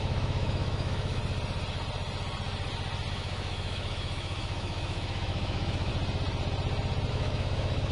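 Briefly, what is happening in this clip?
Band sawmill running steadily, its blade sawing a waru log into boards, with a steady low machine drone under the cutting noise.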